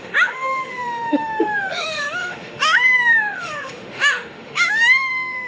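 Husky-type puppy howling: four high howls, the first and last long and slowly falling in pitch, a shorter rise-and-fall one in the middle and a brief yelp just before the last.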